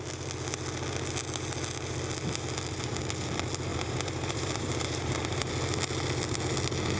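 Stick-welding arc crackling steadily as a 7018 electrode burns along a fillet weld on a steel support, held as a tight arc. The engine-driven rig welder runs underneath with a steady hum.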